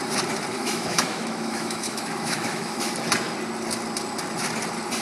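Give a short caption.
Automatic blister packing machine running: a steady mechanical hum with repeated sharp clacks from its press stations.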